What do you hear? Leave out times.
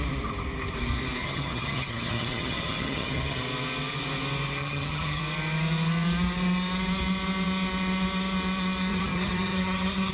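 Two-stroke racing kart engine heard from the driver's seat at race pace.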